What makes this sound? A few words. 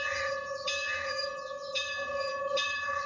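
bell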